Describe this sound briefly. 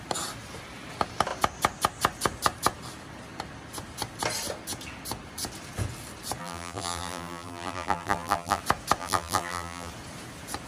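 Chinese cleaver slicing onions on a white plastic cutting board.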